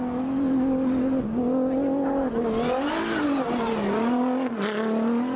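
Toyota Hilux rally-raid car racing past at speed on dirt, its engine note rising and dipping several times as the driver works the throttle and gears.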